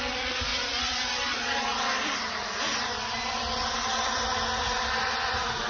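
Holy Stone HS720E quadcopter drone's brushless motors and propellers giving a steady, many-toned buzz as it comes down onto its landing pad, the pitch wavering slightly partway through.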